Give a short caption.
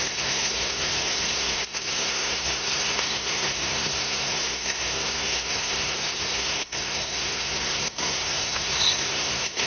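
Seasoned raw chicken thighs sizzling in a hot stainless steel pan.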